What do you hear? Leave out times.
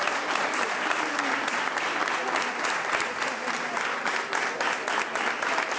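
Audience applauding steadily, a dense run of hand claps, with some voices mixed in.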